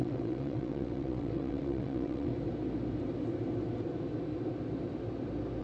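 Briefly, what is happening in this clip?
Car wash tunnel air dryers blowing on the car, heard from inside the cabin as a loud, steady rush and rumble.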